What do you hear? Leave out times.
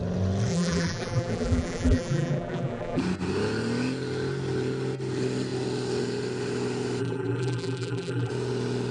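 Off-road vehicle engine under heavy throttle in mud, revving up and down.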